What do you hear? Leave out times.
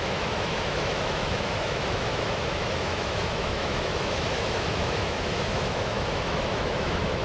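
Ocean surf breaking and whitewater washing in, a steady rush of noise, with wind buffeting the microphone.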